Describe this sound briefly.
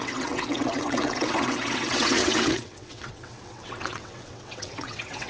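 Sponge soaked in soapy dish-soap water squeezed by hand, water gushing out in four louder spells.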